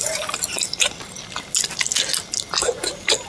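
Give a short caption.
Close-miked chewing and wet lip-smacking as chicken curry and luchi are eaten by hand, with many irregular sharp mouth clicks and smacks.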